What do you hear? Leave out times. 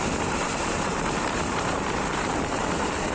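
Steady wind rushing over the microphone of a moving two-wheeler, mixed with its running engine and tyre noise on the road.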